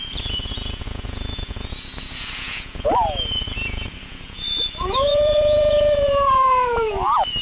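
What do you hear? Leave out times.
Wolves howling and yelping.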